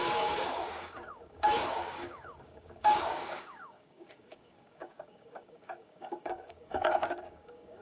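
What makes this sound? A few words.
power saw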